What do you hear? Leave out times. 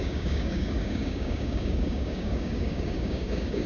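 Freight cars of a Norfolk Southern manifest train rolling steadily past, steel wheels running on the rails; the sound is loud, even and mostly low-pitched.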